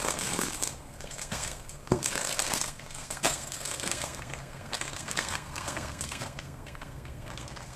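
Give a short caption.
Plastic bags crinkling and rustling as they are handled and shaken out, tipping dry, crumbly bait ingredients into a pot.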